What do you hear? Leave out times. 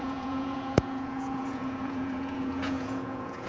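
Taylor C712 soft serve machine running.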